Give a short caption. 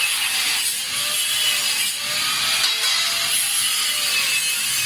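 Saw cutting through wood.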